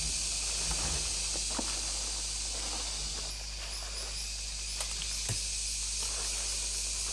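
Steady high buzz of insects in a tropical forest, with a faint pulsing call joining about three seconds in. Scattered light rustles and twig snaps from someone moving through the undergrowth; the loudest is a sharp snap about five seconds in.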